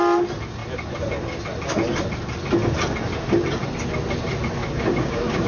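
A short horn blast from a MAN diesel railcar in the first half-second, then the railcar's diesel engine running as it moves along the track, with a few sharp clicks from the wheels.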